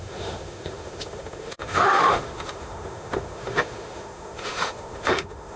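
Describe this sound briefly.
Greasy steel parts of a Sturmey-Archer S5C internal gear hub handled during disassembly: scattered clicks, clinks and scrapes as the hub is turned in the hands and the gear unit is worked out of the shell.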